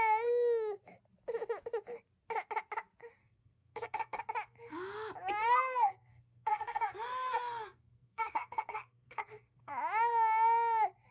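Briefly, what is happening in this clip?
A seven-month-old baby vocalizing in a string of high-pitched, drawn-out calls that rise and fall in pitch, part fussy crying and part babbling.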